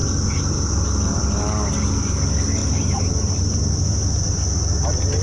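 Steady high-pitched insect chorus, one unbroken buzz, over a low steady rumble.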